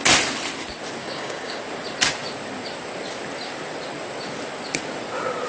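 Three sharp chopping strikes, about two seconds apart, the first the loudest with a short ringing tail, over faint repeated high chirps.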